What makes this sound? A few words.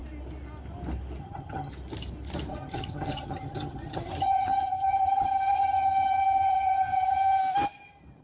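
steam whistle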